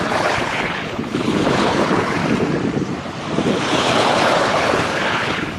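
Small surf breaking and washing up over a pebble beach, swelling and fading as each wave comes in, with wind on the microphone.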